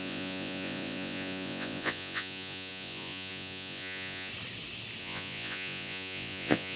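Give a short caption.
Outdoor background.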